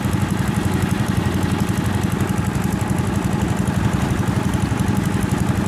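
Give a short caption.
Farm diesel engines running steadily.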